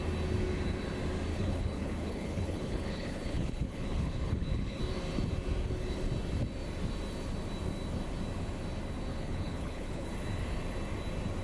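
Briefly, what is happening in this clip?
Jet engines of a Boeing 767-300 freighter running at idle during pushback: a steady low rumble with a thin high turbine whine.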